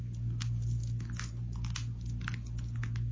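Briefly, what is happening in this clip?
Chocolate chips being sprinkled by hand.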